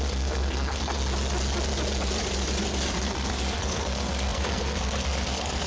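Jet boat's big-block Ford 460 V8, bored out to 473 cubic inches, running loud and steady with a deep low rumble, on a freshly fitted Holley 650 four-barrel carburetor.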